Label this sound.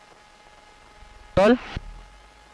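speech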